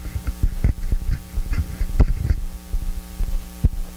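Steady electrical mains hum from the room's sound system, with irregular low thumps and knocks of a microphone being handled.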